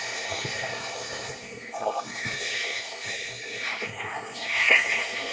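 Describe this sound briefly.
A stream of blown air hissing steadily over a phone logic board to cool it after hot-air removal of the Tristar chip.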